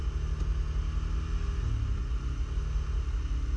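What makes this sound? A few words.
ATV engine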